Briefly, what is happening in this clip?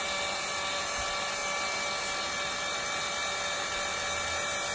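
Handheld electric hot air gun running steadily, its fan motor whining over the rush of hot air as it dries freshly screen-printed plastisol ink.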